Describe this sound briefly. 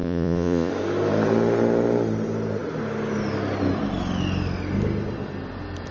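A 2014 Ford F-150 with a 3.5-litre twin-turbo EcoBoost V6 and an aftermarket exhaust driving past.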